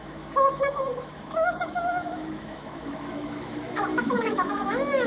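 A domestic cat meowing several times, in short pitched calls that come closer together near the end.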